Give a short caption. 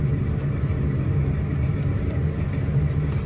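A steady low hum runs under the scene, with no distinct knocks or clicks standing out.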